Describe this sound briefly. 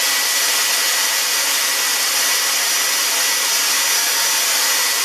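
Hand-held hair dryer running steadily: an even rushing blow with a thin, constant whine, drying fresh airbrushed paint on a fishing lure.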